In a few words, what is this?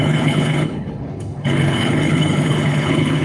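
rock drill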